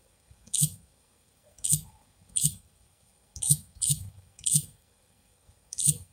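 Key-press clicks from typing a password on a tablet's touchscreen keyboard: eight short clicks, irregularly spaced about a second apart.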